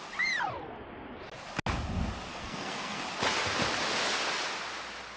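Rushing water from a small waterfall pouring into a rock pool. About half a second in, a person's short yell slides down in pitch. A little before three and a half seconds in, a sudden loud burst of splashing water comes in and then fades away.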